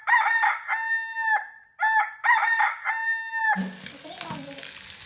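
A rooster crowing twice: each crow a few short notes and then one long held note. About three-quarters of the way in the crowing stops and a crackling hiss of onion masala frying in a pan takes over.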